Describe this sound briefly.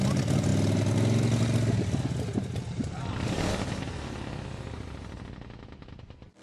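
Motorcycle engines running.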